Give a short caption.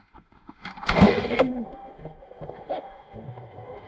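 Pool water splashing and gurgling.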